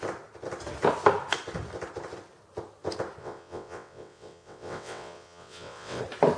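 Handling noise of a small desktop microphone tripod stand being unfolded: a run of small clicks and clacks from its legs with rustling of cardboard packaging, and louder knocks about one and a half seconds in and again near the end.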